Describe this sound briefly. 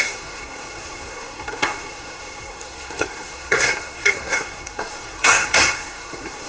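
Long metal spoon stirring boiled tapioca (kappa) mixed with spice paste in an aluminium pot. It scrapes and knocks against the pot, with about six sharp clinks.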